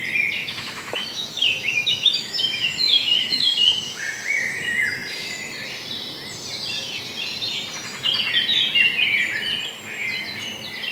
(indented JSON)
{
  "title": "Méry-sur-Oise, France - Morning Birds at the entrance of the Quarry Hennocque",
  "date": "2015-01-07 05:34:00",
  "description": "Les oiseaux chantent à l'aube, Devant l'entrée des carrières abandonnées d'Hennocque.\nMorning Birds at the entrance of the Quarry Hennocque",
  "latitude": "49.07",
  "longitude": "2.20",
  "altitude": "48",
  "timezone": "GMT+1"
}